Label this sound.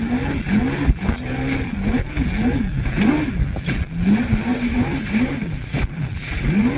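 jet ski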